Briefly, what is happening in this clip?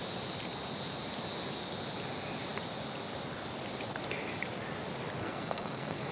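Steady, high-pitched chorus of insects such as crickets.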